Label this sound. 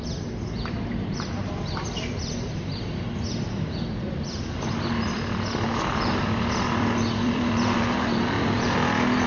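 outdoor ambience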